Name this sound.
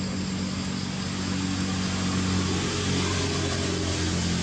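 insects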